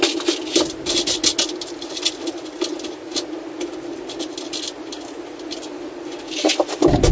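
Small parts clicking and rattling as they are picked out of plastic parts drawers, over a steady low hum. A louder knock with a short low rumble comes near the end.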